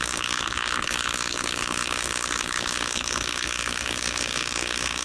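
Powered TV cable converter circuit board shorting out in salt water, sizzling and crackling steadily with small arcs, over a steady low hum.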